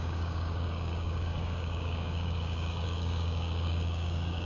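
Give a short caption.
Antique farm tractor engine running at a steady speed, a deep, even drone, as it tows a weight sled at a slow crawl.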